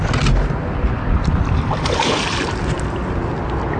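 A heavy thump on the aluminium boat about half a second in, with a few lighter knocks, then a short splash as a hooked largemouth bass thrashes at the surface beside the boat.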